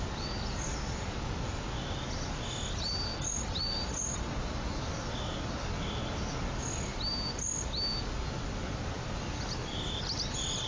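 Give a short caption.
Birds chirping: scattered short, high chirps and hooked call notes in small clusters, over a steady low background rumble.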